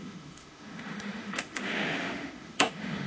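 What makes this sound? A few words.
breathing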